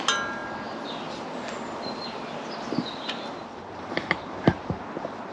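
Light metallic clinks and ticks as an old rusted gear cable and its housing are handled and pulled out along a mountain bike frame: two sharp clinks with a brief ring at the start, then a few scattered taps about two and a half to four and a half seconds in.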